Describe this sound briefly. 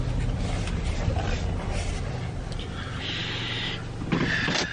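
Car engine and tyre noise heard from inside the cabin as the car rolls into a parking space.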